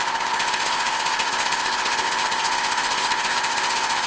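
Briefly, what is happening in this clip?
Home-movie film projector running steadily: an even mechanical clatter with hiss and a steady whine.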